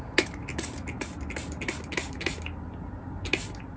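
Hand pump spray bottle of hydrogen peroxide spritzing onto the cut base of an orchid to disinfect it: a quick run of short hissing sprays, then one more near the end.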